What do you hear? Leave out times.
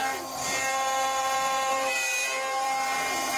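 CNC router spindle spinning up.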